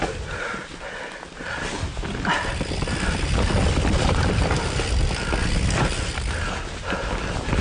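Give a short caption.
Commencal Meta V4.2 mountain bike ridden down a forest dirt trail.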